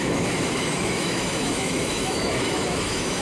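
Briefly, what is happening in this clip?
A 1985 R62A subway car running through a tunnel, heard from inside the car: a continuous loud rumble of wheels on rail and rail-joint clatter.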